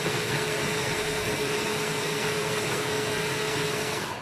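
Hand blender motor running steadily on a mini-chopper bowl, blending green curry paste: a steady whir with one held hum, cutting off near the end.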